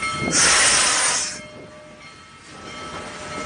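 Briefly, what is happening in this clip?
Union Pacific Big Boy steam locomotive No. 4014 working slowly past at close range, its exhaust beating in slow, regular chuffs with a steady high-pitched tone over them.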